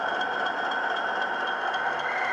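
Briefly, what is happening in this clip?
Recorded diesel engine sound from O gauge model locomotives' Loksound DCC sound decoders, running steadily.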